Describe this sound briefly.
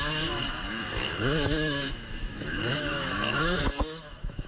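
Yamaha motocross bike's engine racing on a dirt track, revving up and climbing in pitch again and again through the gears.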